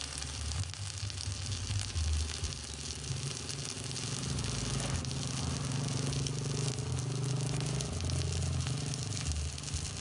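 Stick-welding arc from a modified Kodenki 450-watt IGBT inverter welder, crackling and sizzling steadily as a 2.6 mm electrode burns at 80 A. A low hum runs under it throughout.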